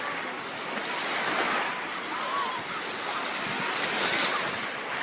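Small waves washing onto a sandy shore, with wind rushing on the microphone and faint voices of people in the distance.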